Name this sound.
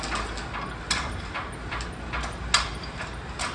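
flagpole halyard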